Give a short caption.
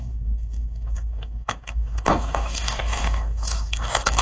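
Irregular bursts of clicking, crinkling and crackling from small slime add-ins being handled, with quiet gaps between: plastic containers knocked and handled, and glitter shaken out by hand.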